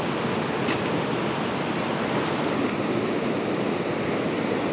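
Heavy surf breaking and washing over a rocky shore, a steady rush of white water from a sea running rough.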